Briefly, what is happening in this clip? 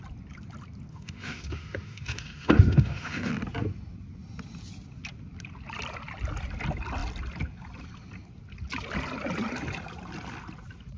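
Scattered knocks and thumps against a kayak's hull as gear is moved about.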